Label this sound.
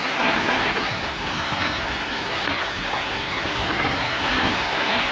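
sea waves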